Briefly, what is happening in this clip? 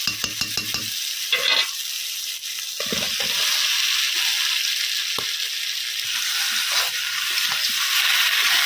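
Onion-tomato masala sizzling in hot oil in a black iron kadai.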